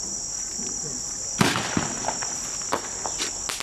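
Scattered firework bangs and pops, the loudest about one and a half seconds in and a few more near the end, over the steady high trill of crickets.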